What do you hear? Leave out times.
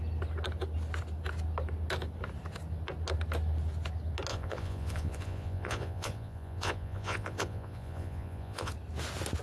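Wrench tightening the nut on a car battery's terminal clamp: irregular, sharp metal clicks of the tool on the bolt, over a steady low hum.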